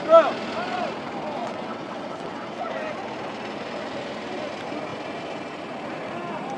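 Players shouting across an outdoor soccer field during a corner kick, loudest a little under half a second in, then a steady background noise with no voices.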